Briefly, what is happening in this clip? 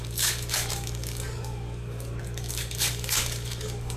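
Plastic wrappers of football trading-card fat packs crinkling and tearing as they are opened, in four short crackles, over a steady low hum.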